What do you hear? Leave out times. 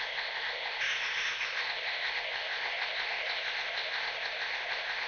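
Simulated truck engine sound from an ESP32 RC engine sound controller, played through the small loudspeaker on a WPL B36 Ural RC truck, tinny with hardly any bass. Its note and loudness change several times as the virtual manual transmission is run through its gears, starting in first.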